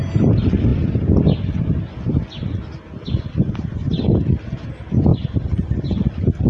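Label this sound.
footsteps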